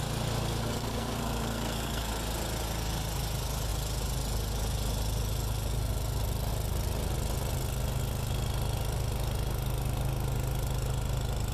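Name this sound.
snow blower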